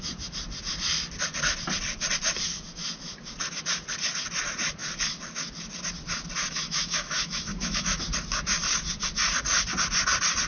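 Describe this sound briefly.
Felt-tip marker scribbling rapidly on sketchbook paper: a faint, continuous run of quick scratchy strokes.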